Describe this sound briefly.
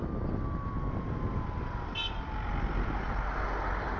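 Motorcycle being ridden over a rough road, its engine and road noise running steadily.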